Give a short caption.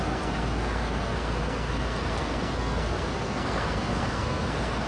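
Steady wind noise with a constant low rumble, without a break.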